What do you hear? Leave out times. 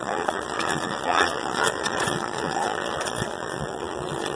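Rottweilers scuffling and playing in grass close by.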